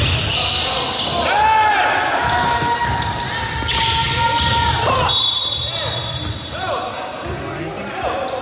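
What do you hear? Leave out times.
Basketball game play on a gym floor: a ball bouncing, sneakers squeaking on the hardwood, and players' voices calling out.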